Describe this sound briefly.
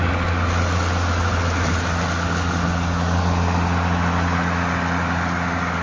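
Hart 40-volt brushless cordless push mower running steadily with a low electric hum and the rush of its spinning blade. Its deck is lowered to vacuum grass clippings and dirt off brick pavers.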